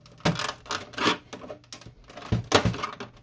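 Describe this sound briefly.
Plastic side panel of a Samsung CLP-365W laser printer being pried off with a flathead screwdriver.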